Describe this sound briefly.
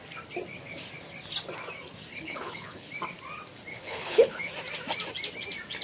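Chickens clucking and chirping softly.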